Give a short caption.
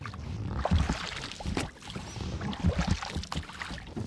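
Oar of an inflatable rowing boat pulling through the water.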